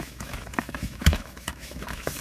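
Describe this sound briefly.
Gloved hands squishing and swirling thick soapy paste, giving a dense run of irregular wet crackles and squelches as the bubbles in the paste pop.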